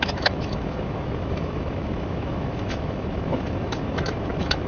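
Light metallic clicks and clinks from hands working the tool post of a metal lathe, a few near the start and a cluster near the end, over a steady low hum.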